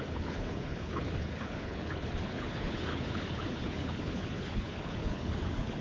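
Rough surf breaking and rolling on a sandy beach, with wind buffeting the microphone. A few faint short squeaks come through now and then.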